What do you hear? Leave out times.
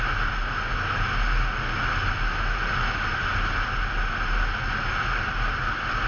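Steady wind rush over a motorcycle helmet camera at road speed, with the motorcycle's engine and road noise as a low rumble beneath.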